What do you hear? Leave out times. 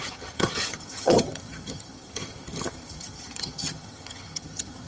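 Stones knocking and clunking as they are set by hand onto a dry stone wall.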